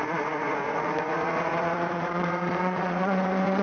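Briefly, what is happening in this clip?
Two-stroke Club100 racing kart engine running hard at speed, heard onboard.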